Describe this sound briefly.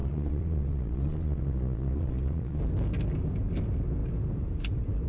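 Renault Kwid driving along, heard from inside the cabin: a loud, steady low rumble of engine and road noise.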